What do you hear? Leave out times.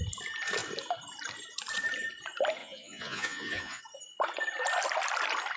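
Shallow river water sloshing and splashing in irregular bursts as someone moves through it while hand-fishing for prawns.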